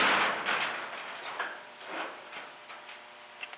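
A sheet-metal equipment-building door pushed shut: a loud clang right at the start that dies away over about a second, then a few lighter knocks and clanks as it settles and is latched.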